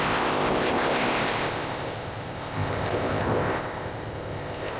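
Ocean waves surging, loudest in the first second, then fading, with two softer swells after it.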